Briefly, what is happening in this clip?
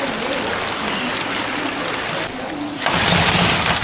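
Chicken deep-frying in oil in a cast-iron cauldron, sizzling steadily.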